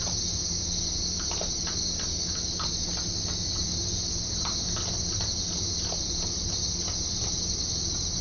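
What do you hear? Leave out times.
Steady high-pitched chorus of night insects, with scattered faint clicks through it that fit an opossum crunching dry cat food close to the microphone.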